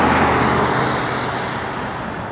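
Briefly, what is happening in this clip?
A slow line of police cruisers and cars driving past one after another, their engines and tyres growing louder and fading as each goes by.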